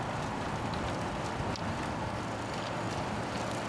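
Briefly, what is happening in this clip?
Matrot M41 sugar beet harvester at work, its air-cooled six-cylinder Deutz engine and lifting machinery running, mixed with a John Deere tractor driving alongside.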